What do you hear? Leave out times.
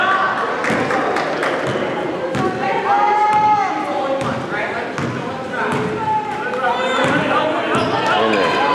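A basketball dribbled on a gym floor, with repeated bounces and thuds, under a constant mix of indistinct voices from players and spectators echoing in the gym.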